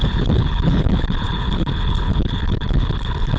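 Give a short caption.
Motorcycle being ridden along a town road: the engine running under a dense, loud rumble of wind and road noise on the bike-mounted camera's microphone, with a thin steady high whine.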